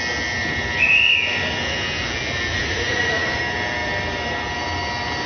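A short whistle blast, rising then falling, about half a second in: the platform staff's signal that boarding is over. Underneath, a steady high tone and the hum of a Tokaido Shinkansen train standing at the platform.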